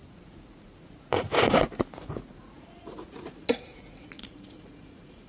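Handling noise from sweets being picked off a plastic tray: a short, loud clatter about a second in, then a few light clicks and taps.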